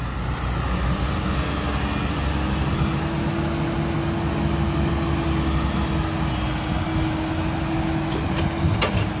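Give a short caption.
Heavy diesel engines of an excavator and a dump truck running. The engine note shifts up and down as the machines work.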